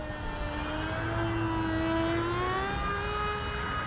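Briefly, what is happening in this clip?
Radio-controlled FPV model plane flying overhead, its motor and propeller giving a steady pitched whine.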